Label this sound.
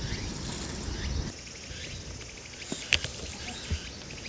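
golf shot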